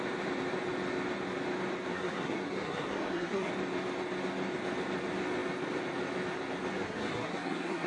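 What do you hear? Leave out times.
Container ship's diesel engine running steadily, a low drone with a held hum over a broad hiss.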